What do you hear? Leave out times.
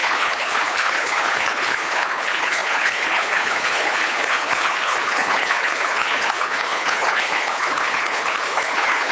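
Audience applauding steadily and loudly, a dense patter of many hands clapping.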